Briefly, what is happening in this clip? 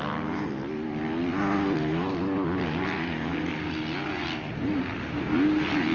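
Several four-stroke motocross bikes on the track, their engines revving up and dropping off again and again as they shift and throttle, with two or more engine notes overlapping at different pitches.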